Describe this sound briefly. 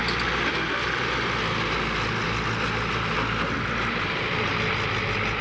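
Mahindra tractor's diesel engine running under heavy load as it hauls a fully loaded trailer, with a JCB backhoe loader's engine pushing from behind.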